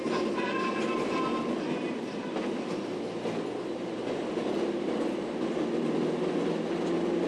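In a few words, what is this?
car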